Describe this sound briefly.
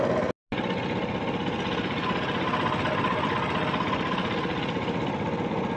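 Petrol engine of a river passenger boat running steadily under way, a dense chugging drone.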